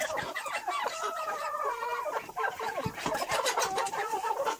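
A flock of chickens, mostly hens, clucking and calling over one another in a coop: many short overlapping calls, with a few sharp clicks among them.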